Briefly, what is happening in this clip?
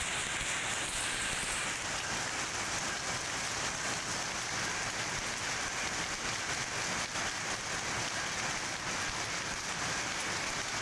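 Rows of powerlooms running together in a weaving shed, a loud, dense, unbroken clatter of many looms beating at once.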